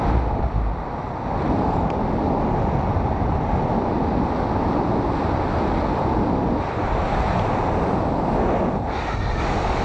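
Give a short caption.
Wind rushing over a body-worn camera's microphone while flying under an open ram-air parachute canopy.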